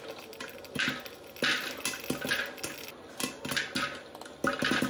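Popcorn kernels popping in an electric stir-type popcorn popper under its clear plastic dome lid: scattered sharp pops at an irregular pace, coming quicker near the end.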